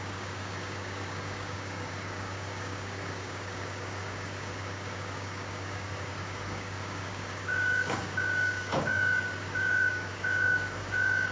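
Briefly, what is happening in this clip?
John Deere 624K wheel loader's diesel engine running steadily while pushing against a log trailer.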